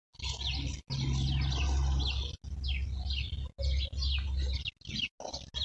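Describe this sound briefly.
Small birds chirping, a rapid run of short, high, downward-sliding chirps repeated many times.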